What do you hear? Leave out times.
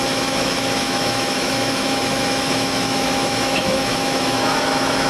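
Mazak H400 N horizontal machining center running, a steady mechanical hum with several constant whining tones, while its pallet table turns the tombstone fixture.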